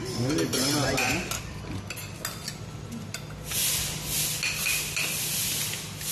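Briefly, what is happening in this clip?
Metal forks and spoons clinking and scraping against plates and bowls as people eat.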